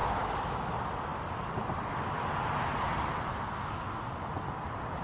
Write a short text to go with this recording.
Montreal international Airport (YUL). This is a spot where people meet to watch the jets arrivals (plane spotting). The planes passes about 40-50 meters above our heads and land just the other side of the highway. Many people take pictures, some are filming, I was alone recording the sound ... :) Zoom H2n, 4 channels mode no editing.